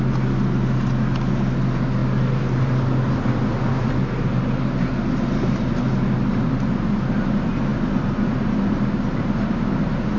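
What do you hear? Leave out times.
Steady low machine hum of a walk-in dairy cooler's refrigeration running.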